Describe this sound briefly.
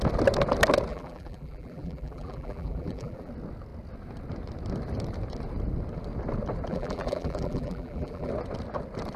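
A mountain bike rattling and knocking as it rides fast down a bumpy dry dirt trail, its tyres rolling on loose soil, with wind buffeting the microphone.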